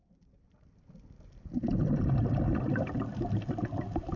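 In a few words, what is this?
scuba bubbles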